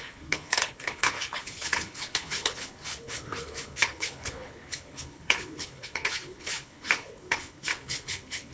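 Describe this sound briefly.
Hands scrubbing a lathered dog's wet fur: quick, repeated rubbing strokes that go on without a break.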